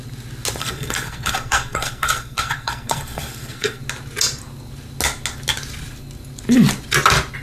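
A spoon clicking and scraping in a small cup as it scoops the last of the contents, a string of short irregular clicks.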